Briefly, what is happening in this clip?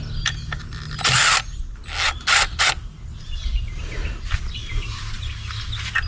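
Cordless drill-driver running in short bursts as it backs screws out of the top of a sand filter's multiport valve.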